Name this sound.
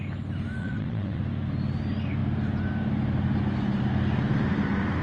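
vehicle engine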